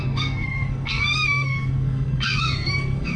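Baby macaque giving a series of about four high-pitched cries, each falling slightly in pitch.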